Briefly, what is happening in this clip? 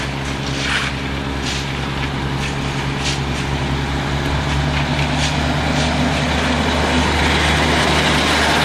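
NS DE2 two-car diesel-electric train pulling out of the station and passing close by: a steady diesel engine drone with wheel clicks over the rails.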